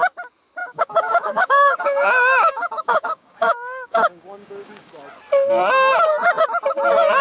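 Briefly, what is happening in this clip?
Canada goose honking and clucking.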